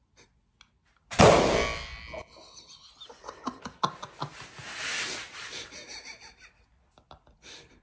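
A loud, sudden whack about a second in, ringing out briefly, as a foam pool noodle comes down on a person's masked head. Scattered knocks and rustling follow.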